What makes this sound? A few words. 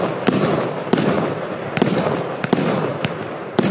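fireworks cake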